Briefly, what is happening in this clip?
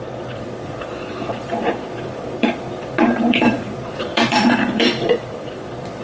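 Metal spoon and crab shells clinking and knocking against a ceramic bowl of seafood gumbo.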